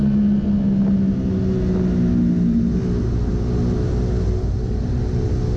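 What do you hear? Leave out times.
A Yamaha Vega Force Fi 115 underbone motorcycle's single-cylinder four-stroke engine running at road speed. Its note shifts up and down a little a few times with the throttle, over a steady rush of wind and road noise.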